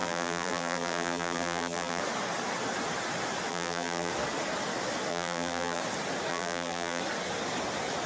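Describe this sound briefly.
Steady, even rushing of fast-flowing floodwater.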